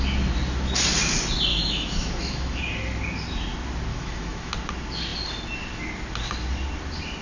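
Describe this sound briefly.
Computer mouse clicking.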